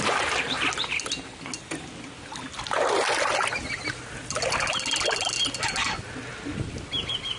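Water splashing as a hooked alligator thrashes at the surface, one burst of splashing about two and a half seconds in. It is followed by a brief run of rapid fine ticking.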